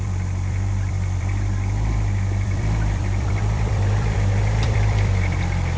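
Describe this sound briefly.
Off-road 4x4 jeep engine running steadily at low revs.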